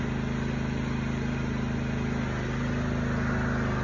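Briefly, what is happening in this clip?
An engine running steadily at a constant speed.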